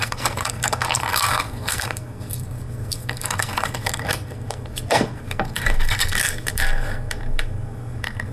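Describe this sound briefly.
Hands opening and handling a clear plastic clamshell box.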